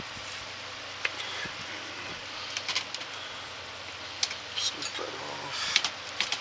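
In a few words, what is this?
zip tie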